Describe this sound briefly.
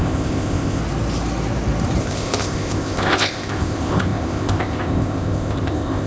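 JCB backhoe loader's diesel engine running steadily, its pitch wavering slightly, with a few sharp knocks and clatters.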